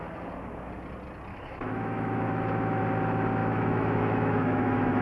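A crane's engine running at a steady speed. It cuts in abruptly about two seconds in over a quieter low rumble.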